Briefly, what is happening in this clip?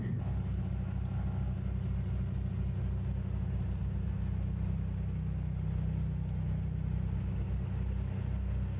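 Cabin noise of a twin-engined plane rolling on the runway.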